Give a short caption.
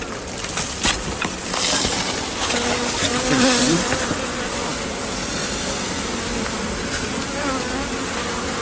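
Honey bee colony buzzing, with scattered knocks and scrapes as stones and comb are handled at the nest opening.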